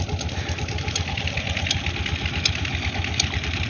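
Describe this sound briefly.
Water trickling and pouring from a dirt channel into a rat's burrow as it floods, over a steady engine hum.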